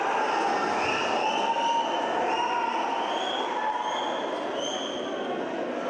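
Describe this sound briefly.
Large indoor crowd of cage-fight spectators yelling and cheering without a break.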